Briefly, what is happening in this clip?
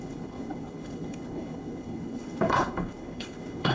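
Cooking sounds at a stovetop.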